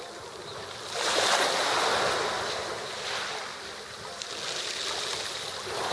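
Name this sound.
waves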